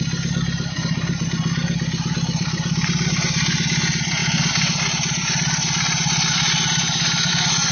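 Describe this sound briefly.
BMW R18 First Edition's 1800 cc boxer twin idling steadily through handmade custom slip-on mufflers.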